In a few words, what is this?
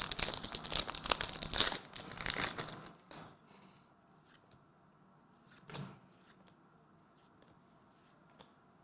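booster pack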